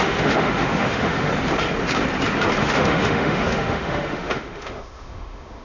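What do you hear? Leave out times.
Passenger coaches rolling past, their wheels clicking regularly over the rail joints.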